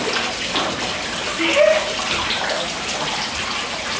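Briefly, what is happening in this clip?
Steady rushing background noise with faint voices.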